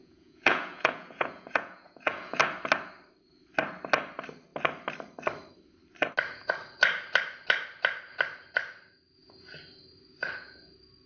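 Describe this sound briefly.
Kitchen knife chopping peeled garlic cloves on a wooden cutting board.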